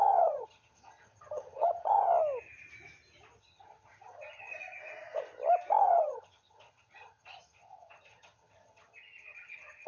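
Spotted dove (tekukur) cooing: four phrases a few seconds apart, each two short notes followed by a longer note that rises and falls in pitch.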